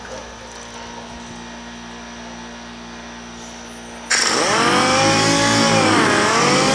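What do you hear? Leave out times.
Dual-action sander wet-sanding the clear coat on a painted door.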